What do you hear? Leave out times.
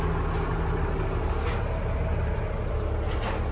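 Toyota Hilux engine idling steadily.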